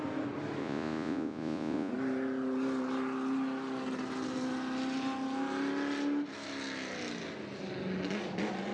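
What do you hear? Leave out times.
Ford 351 Cleveland V8 of a De Tomaso Pantera hillclimb car accelerating hard and passing close. It pulls long and loud in each gear, and its pitch drops suddenly at each change of gear.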